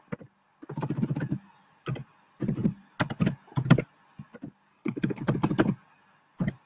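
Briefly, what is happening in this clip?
Typing on a computer keyboard: irregular clusters of key taps with short pauses between them.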